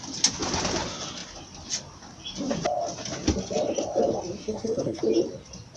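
Domestic pigeons cooing, repeated low throaty calls coming in one after another from about two and a half seconds in, after a brief rustle near the start.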